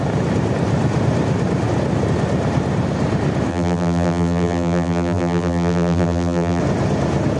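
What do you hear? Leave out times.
Single nine-cylinder Wright R-1820 Cyclone radial engine of a B-17 bomber running steadily, the No. 1 engine turning its propeller on its own while the other three are stopped.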